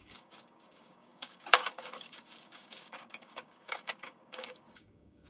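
Plastic wrapping rustling, with a run of sharp clicks and knocks as plastic smoke detector parts are unwrapped and handled. The loudest click comes about one and a half seconds in.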